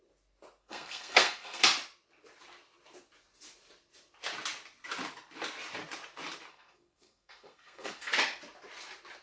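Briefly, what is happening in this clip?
Irregular rustling, knocks and clatter of food packaging and clear plastic fridge containers being handled and set into the fridge, in short bursts with brief pauses between them.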